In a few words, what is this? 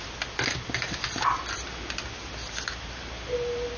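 paint cups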